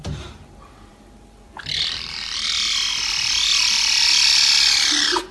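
Caracal kitten giving one long, raspy meow of about three and a half seconds, starting about one and a half seconds in.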